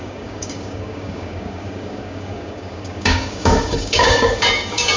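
A metal wok and ladle clanking: a cluster of sharp knocks with short metallic ringing starts about three seconds in and lasts about two seconds, after a steady low hum.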